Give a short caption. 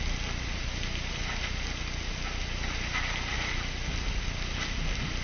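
Two marinated steaks with chopped green pepper and onion sizzling steadily on a ridged cast iron grill pan, with a few faint pops in the frying.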